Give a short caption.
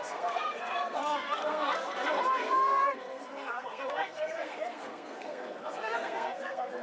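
Sideline crowd of rugby spectators talking and calling out over one another, several voices overlapping.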